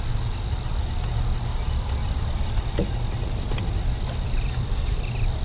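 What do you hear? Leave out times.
A steady high-pitched whine or trill held at one pitch, with faint short chirps now and then, over a low rumble.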